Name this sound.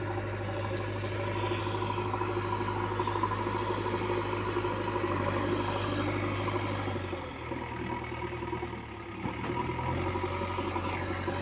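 backhoe loader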